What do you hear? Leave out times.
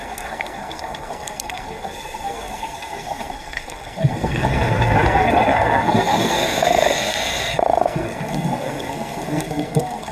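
Scuba diver breathing through a regulator underwater.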